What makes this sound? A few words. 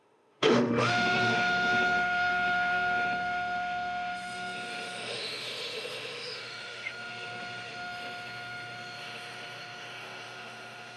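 table saw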